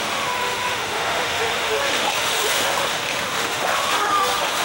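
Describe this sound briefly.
Seawater lapping and trickling, with small scattered splashes and faint distant voices.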